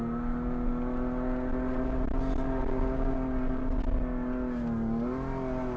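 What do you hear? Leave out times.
Toyota Fortuner's V6 engine running steadily at low revs.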